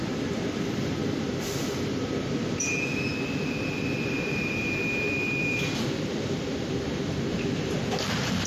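Brussels metro train standing at a platform, its interior humming steadily. A high steady tone sounds for about three seconds in the middle, and a short loud burst of noise comes near the end.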